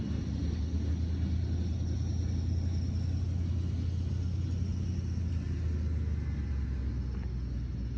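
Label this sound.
freight train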